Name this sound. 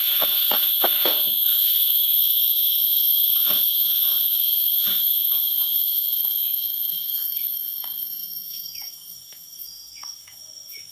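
insects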